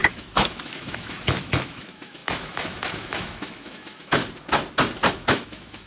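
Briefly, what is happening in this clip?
Military small-arms fire from rifles and a machine gun: a string of sharp single shots and short bursts.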